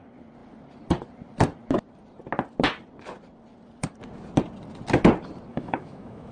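A hand chisel cutting out the waste between saw kerfs in a wooden lap joint: about a dozen sharp, irregular wooden clicks and knocks as the edge is driven into the wood and chips break free. The knocks start about half a second in.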